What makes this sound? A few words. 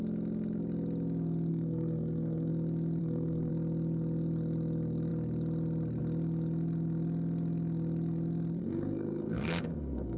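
car exhaust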